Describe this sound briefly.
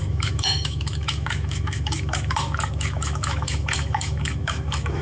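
Metal spoon beating raw eggs in a ceramic plate.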